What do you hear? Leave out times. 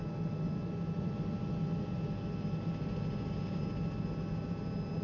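Helicopter engine and rotor noise heard from inside the cabin: a loud, steady drone with thin constant whines above it, as the helicopter moves off the apron and climbs away.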